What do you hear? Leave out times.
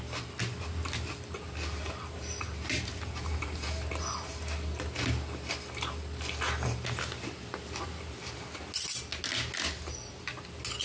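Close-miked eating: chewing, with a metal fork and knife clicking and scraping against a plate.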